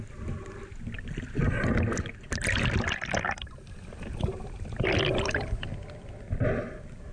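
Muffled water sloshing and gurgling heard through a waterproof camera housing, in several louder surges lasting about a second each as the camera moves through the water and comes up to the surface.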